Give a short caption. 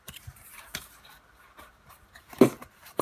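Foil Pokémon booster pack crinkling in the hands.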